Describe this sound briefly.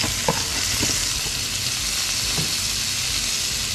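Chopped onion, scallion and pepper dropped into hot curry-seasoned oil in a nonstick frying pan, sizzling at once with a steady frying hiss.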